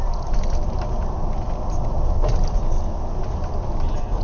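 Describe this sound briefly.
Steady low rumble of a moving bus, engine and road noise heard from inside, with a few light rattles and clicks from the bus's fittings.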